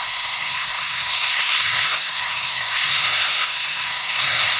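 Dremel rotary tool with a sanding drum running at speed, grinding relief into a plastic gearbox case: a steady high whine whose pitch dips slightly a few times as the drum bites into the plastic.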